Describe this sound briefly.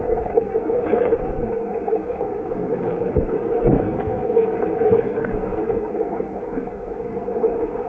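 Pool water lapping and sloshing against a camera sitting at the water's surface, with a faint steady hum underneath. Several short thumps come as ripples hit the camera.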